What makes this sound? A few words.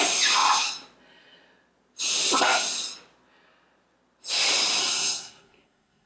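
blowing through straw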